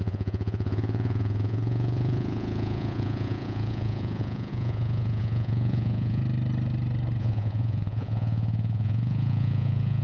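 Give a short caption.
ATV engine running steadily close by.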